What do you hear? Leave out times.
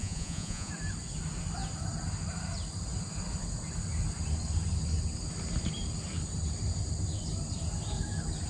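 Steady outdoor ambience of wild animal calls over a low rumble.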